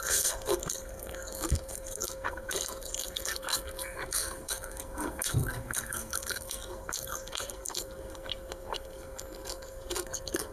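Close-up chewing of raw lalapan, with irregular crisp crunches and mouth clicks. A faint steady hum sits underneath.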